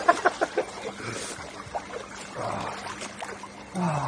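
Pool water splashing and trickling as a person moves about in it, with a quick run of splashes in the first second and softer sloshing after.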